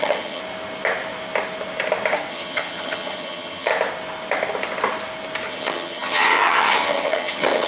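Sliding-blade paper trimmer cutting through black cardstock in one rasping stroke of about half a second near the end. Before it come a few light ticks and taps as the card is positioned on the trimmer.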